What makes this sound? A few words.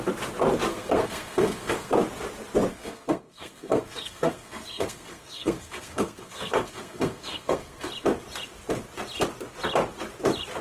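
fulling mill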